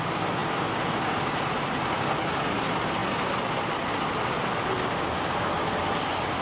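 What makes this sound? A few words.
air brake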